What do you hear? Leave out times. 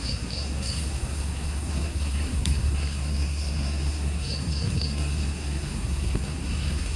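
Crickets and other night insects.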